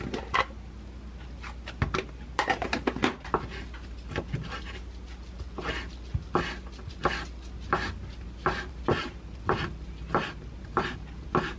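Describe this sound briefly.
Kitchen knife dicing ham on a wooden cutting board.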